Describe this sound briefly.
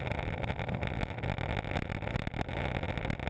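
Skateboard wheels rolling on asphalt, with wind buffeting an action camera mounted on the board: a loud, steady rushing noise with no letup.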